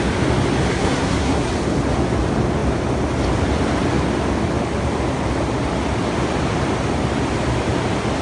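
Ocean surf washing steadily on the beach, with a low wind rumble on the microphone.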